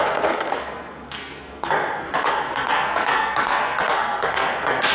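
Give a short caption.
Table tennis rallies.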